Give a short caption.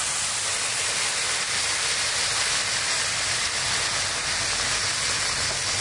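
Water poured into hot oil and sautéed garlic in a frying pan.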